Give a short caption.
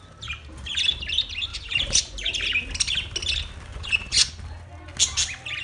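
A flock of budgerigars chattering together in rapid runs of high chirps and squawks, with brief lulls between bursts.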